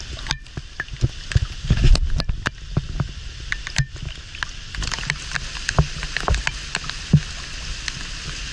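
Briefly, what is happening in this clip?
Rain falling on water as a steady hiss, with many sharp taps and knocks of wood and bamboo against a wooden dugout canoe.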